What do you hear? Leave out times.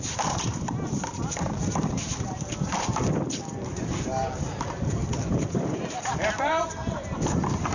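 One-wall paddleball rally: solid paddles striking a rubber ball and the ball smacking the concrete wall, a string of sharp, hollow knocks, with short shouts from players and onlookers in between.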